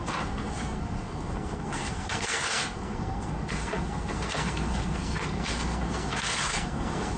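A common starling feeding at a hanging seed feeder: a few short rustling, clattering bursts of wings and feeder. The two loudest, each about half a second long, come near the middle and towards the end, over a steady low hum.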